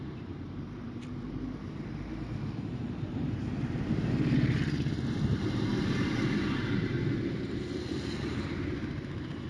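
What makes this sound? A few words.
motor vehicle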